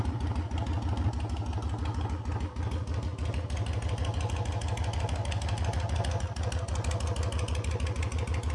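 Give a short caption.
Yamaha Road Star Warrior's air-cooled V-twin engine running at a steady idle.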